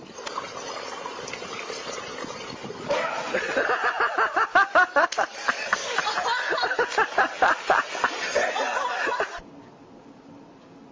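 Pool water sloshing, then a person laughing hard in a long run of quick repeated ha's. Near the end the sound cuts to a steady low room hum.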